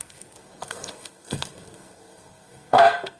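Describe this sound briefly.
Wire potato masher pounding boiled potatoes and carrots in a nonstick saucepan: irregular knocks and scrapes of metal against the pan, with a few louder ringing clanks.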